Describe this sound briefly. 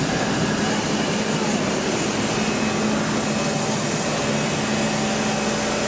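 Steam locomotive 3801, a 38 class Pacific, moving slowly past at close range with a steady hiss of steam.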